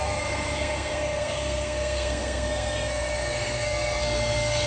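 Hydraulic hose crimping machine running steadily during a crimp: a low hum with a steady whining tone from its pump and motor as the dies press a fitting onto the hose.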